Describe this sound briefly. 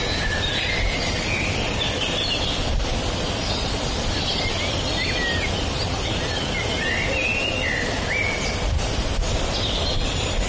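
Woodland birds singing and calling: many short chirps and whistles, overlapping. Underneath is a low rumble that comes and goes in gusts, like wind on the microphone.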